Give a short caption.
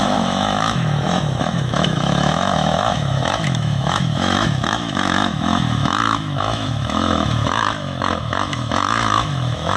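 Off-road race motorcycle engines revving hard, their pitch climbing and dropping over and over as they run the dirt course, with scattered clattering knocks.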